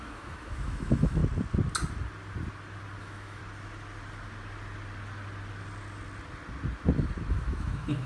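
Steady low mechanical hum with a faint hiss. Muffled low thumps and rustling come about a second in and again near the end, with a sharp click near two seconds in.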